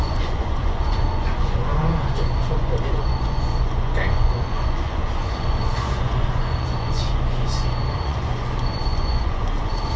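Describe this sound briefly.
Interior noise of an Alexander Dennis Enviro500 MMC double-decker bus in slow city traffic.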